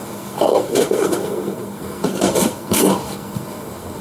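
A handful of short clicks and scrapes from a metal spoon and a plastic screw lid handled against a glass jar of cocoa powder, then the jar being lifted and moved on the table.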